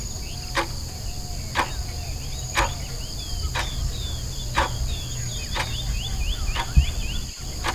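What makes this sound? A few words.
clock ticking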